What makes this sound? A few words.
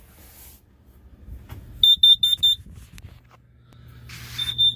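carbon monoxide alarm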